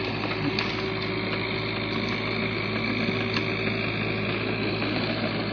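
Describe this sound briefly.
Excavator's diesel engine running steadily.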